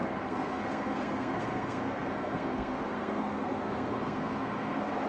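Axelson lathe running under power, its spindle drive and gearing giving a steady mechanical hum with several steady tones.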